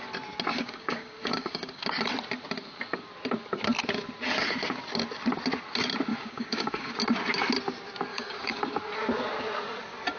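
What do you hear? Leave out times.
Honeybees buzzing close to the microphone at a mating nucleus hive, a steady hum broken by frequent short sharp clicks and taps.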